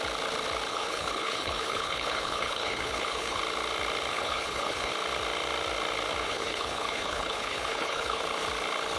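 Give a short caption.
Cordless drill driving a reciprocating saw attachment, its metal-cutting blade sawing through a 2.5 mm metal sheet.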